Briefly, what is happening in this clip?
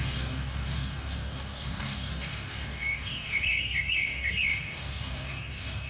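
Outdoor ambience: birds chirping in short bursts a few times, over a low steady rumble and a thin high steady tone.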